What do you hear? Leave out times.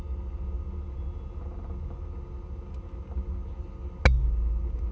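Rally car engine idling at a standstill, heard from inside the cabin as a steady low rumble.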